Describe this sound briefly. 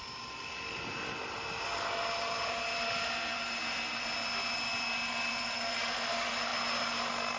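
Radio-controlled scale Hughes 500E helicopter hovering low and landing, its motor and rotor running at a steady pitch with a pulsing rotor beat.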